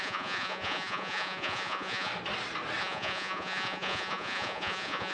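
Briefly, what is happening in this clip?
Motor-driven power hacksaw cutting through a steel train knuckle pin: the blade rasps back and forth in a steady rhythm over the motor's low hum.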